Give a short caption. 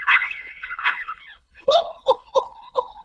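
Laughter.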